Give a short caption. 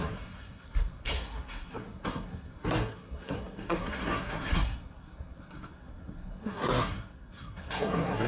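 Noise from a house's front entrance.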